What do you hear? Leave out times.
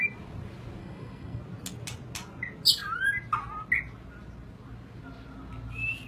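Caged white-rumped shama (murai batu) singing.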